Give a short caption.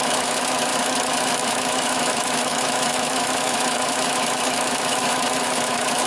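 Volkswagen 2.5-litre inline five-cylinder engine idling steadily while it misfires on one cylinder, a fault the mechanic traces to the ignition coil's secondary winding, maybe open.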